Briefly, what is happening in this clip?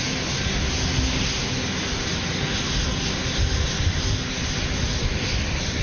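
Presidential helicopter's turbine engines running steadily on the ground: a continuous roar with a thin high whine over it.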